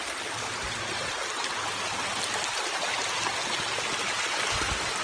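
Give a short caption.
Shallow woodland stream running over rocks and mossy stones.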